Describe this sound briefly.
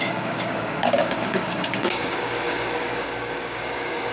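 A few sharp clicks and taps of a plastic container and a ceramic dish being handled while chopped green onion is sprinkled into a dipping sauce.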